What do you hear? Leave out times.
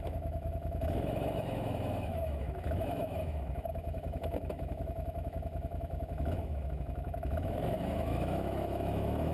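Can-Am Outlander 650 XMR ATV's V-twin engine running under load on a trail climb. The engine note rises and falls with throttle.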